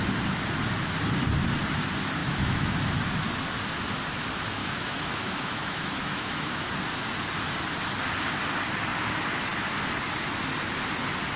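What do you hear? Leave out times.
Thunderstorm: steady rain hiss with rolling thunder.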